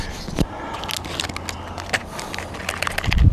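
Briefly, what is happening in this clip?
Handling noise on a GoPro in a plastic float case swinging on a rope: a few separate sharp knocks and clicks.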